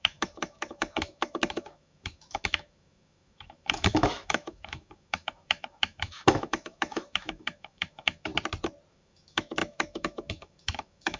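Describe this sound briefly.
Typing on a 60% mechanical keyboard with lubed switches: quick runs of keystrokes broken by short pauses, with a few louder, deeper strokes.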